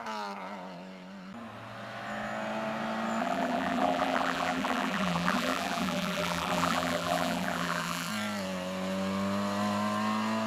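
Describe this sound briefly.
Rally car engines running hard at high revs.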